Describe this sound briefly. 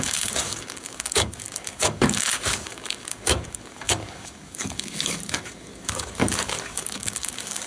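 Hands stretching, folding and squeezing thick slime with small bits mixed in, giving irregular sticky crackling and popping.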